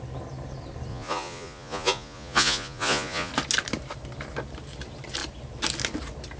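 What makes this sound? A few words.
pouring water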